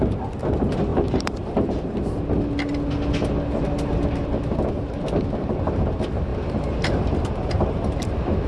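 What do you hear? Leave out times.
Shonan Monorail 5000-series suspended monorail car in motion, heard from the cab: a steady running rumble from its rubber tyres on the track beam, with sharp clicks and knocks here and there.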